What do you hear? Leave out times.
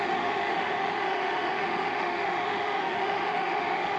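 1981 Clausing Colchester 8054 geared-head engine lathe running under power: a steady, even mechanical whir with a constant whine from the headstock gearing.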